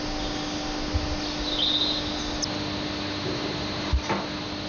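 Slurry separator machinery running steadily, a constant mechanical hum with one steady tone under a noisy wash. There is a low thump about four seconds in, and a few faint high chirps near the start.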